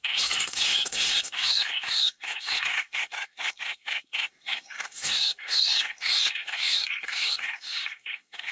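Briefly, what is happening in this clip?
Red-whiskered bulbuls calling in a fight: a loud, dense, fast chatter of overlapping calls with wavering high notes, broken by frequent brief pauses.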